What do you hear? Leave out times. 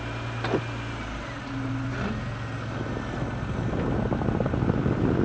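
Car engine running at idle.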